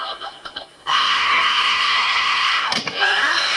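A young woman's long, high scream on a movie soundtrack, held for about two seconds and cut off suddenly, then voices. It is the scream of terror of a sacrifice victim under a ritual knife.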